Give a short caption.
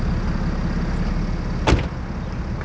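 Car running with a low steady rumble, heard from inside the cabin.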